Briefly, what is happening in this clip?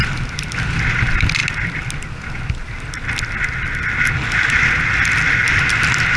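Dog sled gliding over snow.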